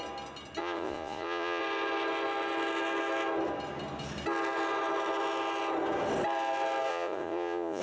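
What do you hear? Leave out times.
Locomotive air horn sounding a series of long blasts for a grade crossing as the train approaches, the last blast dropping in pitch as the locomotive passes.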